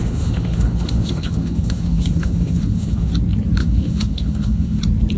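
A cat chewing and biting into a raw fish: a quick, irregular run of small clicks and crunches, over a low steady background rumble.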